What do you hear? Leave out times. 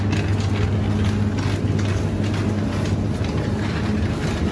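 Metal shopping cart rolling over a tiled floor, its wheels rumbling and the wire basket rattling with many small irregular clicks, over a steady low hum.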